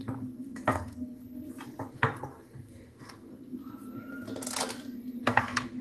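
Scattered knocks and clinks of a glass baking dish being handled on a granite countertop as raw beef is pressed onto sliced potatoes, with a short scrape about four and a half seconds in and a few quick knocks after it. A low steady hum runs underneath.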